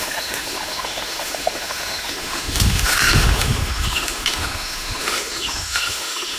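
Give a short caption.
Small birds chirping and calling throughout, with steel shovel blades scraping and chopping into soil in the later part.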